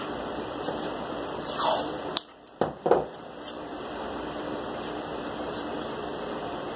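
Steady background hiss. About one and a half to three seconds in there are a few brief rustles and sharp clicks from hands handling small cardboard pieces at the workbench.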